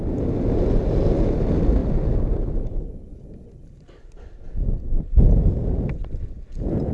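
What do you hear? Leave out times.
Rushing wind buffeting the jumper's camera microphone during rope-jump swings, loud and mostly low.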